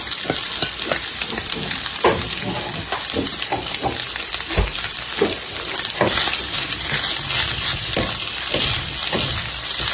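Basmati fried rice sizzling steadily in a nonstick pan as cooked rice is tipped in over frying shrimp, chorizo and vegetables. Frequent short clicks and scrapes of the serving spoon and wooden spatula on the pan run through it.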